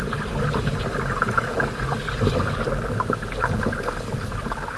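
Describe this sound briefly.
Water rushing and splashing along the hulls of a Hobie Tandem Island trimaran under sail, a steady wash with a few sharp slaps scattered through it.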